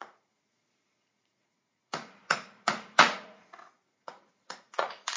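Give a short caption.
Small hammer tapping a steel pin into a rifle's gas block to fix the gas tube.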